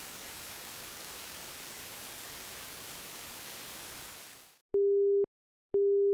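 Telephone line static, a steady hiss for about five seconds that cuts off suddenly. Then the beep-beep tone of a call that has dropped: a steady tone of one pitch, half a second on and half a second off, twice.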